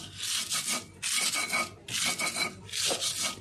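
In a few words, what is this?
mortar and pestle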